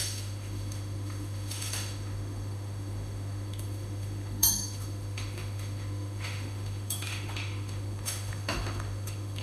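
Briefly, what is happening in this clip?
Stainless steel chopsticks and utensils clinking and rattling in a plastic cutlery basket as a baby monkey handles them, with a few sharper metal clinks. A steady low hum runs underneath.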